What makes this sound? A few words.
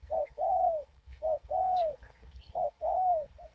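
dove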